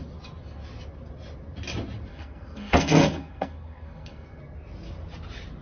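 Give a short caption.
Wooden slatted folding chair and table being handled and set up: scattered knocks, clacks and scrapes of wood on wood.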